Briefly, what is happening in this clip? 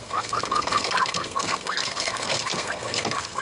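Guinea pigs gnawing and crunching whole apples: irregular quick clicks and crunches, with small feet scrabbling on the wire-mesh floor.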